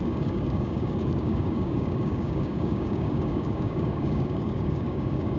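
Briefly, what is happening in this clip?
Jet airliner cabin noise in cruise flight: the steady, even rumble of engine and airflow noise heard from inside the passenger cabin.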